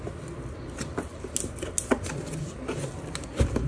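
Fingers picking and scratching at packing tape on a cardboard shipping box: faint scrapes and rustles with a few small sharp ticks, trying to lift the tape without a knife.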